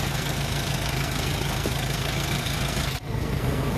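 A small engine running steadily with a low hum, broken once by a brief drop a little past three seconds in.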